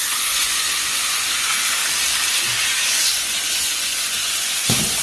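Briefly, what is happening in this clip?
Raw steaks sizzling in hot oil in a cast-iron skillet.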